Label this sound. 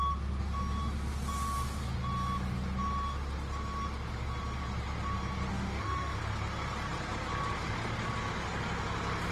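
backup alarm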